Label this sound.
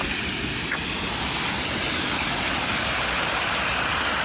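river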